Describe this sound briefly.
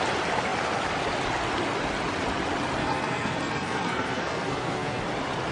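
A small waterfall and mountain creek rushing steadily over rocks.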